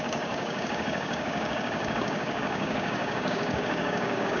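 A motor vehicle engine idling steadily.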